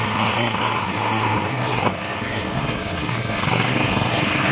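A small engine running steadily, with two short sharp clicks about one and a half and two and a half seconds in.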